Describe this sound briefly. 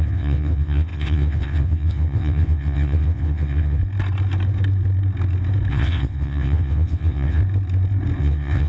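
Loud low rumble from a seat-mounted action camera on a moving bicycle: road vibration and wind on the camera housing.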